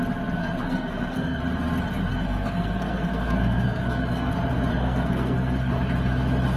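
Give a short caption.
Drill press motor running steadily while the bit drills out the rivets holding the old lining to a tractor brake band.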